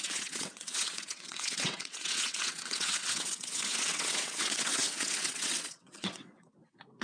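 Plastic shrink-wrap being torn and peeled off a DVD case, a dense crinkling that stops about five and a half seconds in. A couple of sharp clicks follow near the end.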